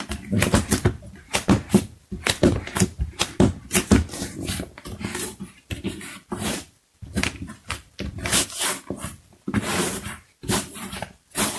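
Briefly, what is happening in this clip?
White bread being crushed and torn under bare feet on a tiled floor: an irregular run of soft crackles and crumpling as the slices are stomped and ground apart.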